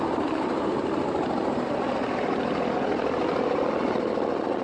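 A helicopter's rotors and engine running, a loud, steady rush with a fast chop.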